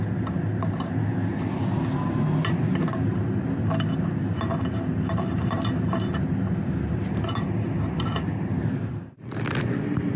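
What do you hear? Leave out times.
Small steel parts clicking and clinking against the cast-iron gear housing of a jigsaw as its shaft assembly is fitted by hand, scattered light metal clicks over a steady low hum.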